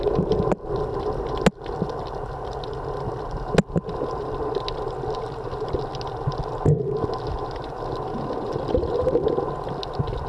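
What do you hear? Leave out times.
Underwater sound picked up by a camera in the sea.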